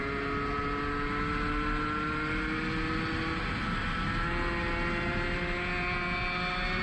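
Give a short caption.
Tomos 50 cc two-stroke single-cylinder racing moped engine heard onboard at speed.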